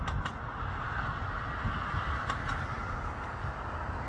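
Twin turbofan engines of an Airbus freighter jet at takeoff power during the takeoff roll: a steady roar with a strong hissing band and deep uneven rumble. Two pairs of faint brief clicks come a little after the start and about halfway through.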